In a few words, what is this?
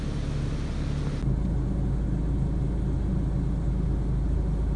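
engine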